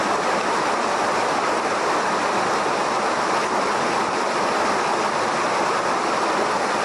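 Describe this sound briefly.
Mountain river swollen by heavy rain, its water rushing loudly and steadily.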